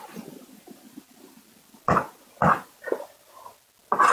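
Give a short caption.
Soft pastel stick being stroked and dabbed on sanded pastel paper: faint, short separate strokes.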